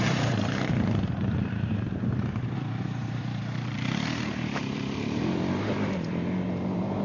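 ATV engine running at low revs, with a short knock about half a second in; over the last few seconds its pitch climbs as it speeds up.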